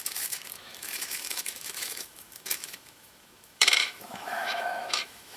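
Hands handling electrical wires and small fittings at the box: scattered light clicks and rustling, then a sharp clink about three and a half seconds in followed by a brief rustle.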